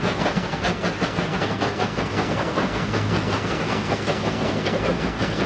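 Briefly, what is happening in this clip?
Steam locomotive working hard at the head of a heavy freight train, its exhaust beating rapidly and growing more distant, while loaded hopper wagons roll past with their wheels clicking steadily over the rails.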